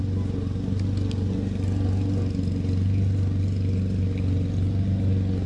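Lawn mower engine running steadily in the background, a constant hum that does not change.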